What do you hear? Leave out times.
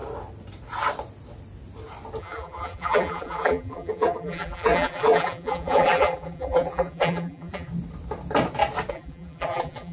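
A pointed steel tool scratching along the edge of a cardboard template on rusty sheet steel, scribing the outline of the section to be cut out for a welded patch. Short, irregular scraping strokes.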